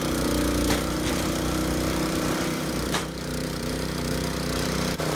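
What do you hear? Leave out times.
Small gasoline engine driving a hydraulic log splitter runs steadily. About half a dozen sharp cracks are spread through it as ash rounds burst apart against the wedge.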